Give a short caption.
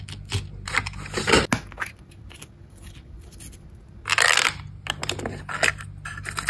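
Order-packing handling.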